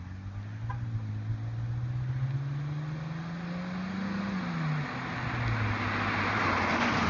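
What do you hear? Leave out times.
2007 BMW 525i's straight-six through a custom exhaust, accelerating toward and past.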